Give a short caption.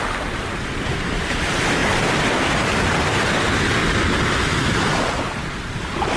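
Ocean waves breaking and washing up a beach. The surf swells and fades in about six surges over the half-minute.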